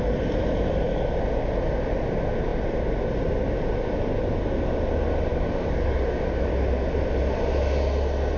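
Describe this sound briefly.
Steady road noise of a car being driven: tyre and engine noise with a low rumble that swells at times.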